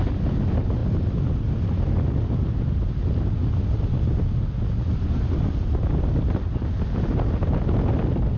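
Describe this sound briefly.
Wind buffeting the microphone on a moving boat: a loud, steady low rumble, with water rushing beneath it.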